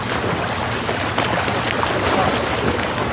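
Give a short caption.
Rushing water and wind buffeting the microphone over a steady low engine hum.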